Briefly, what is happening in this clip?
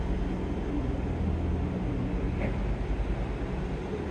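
Passenger train pulling into the station: a steady low rumble with a faint engine hum underneath.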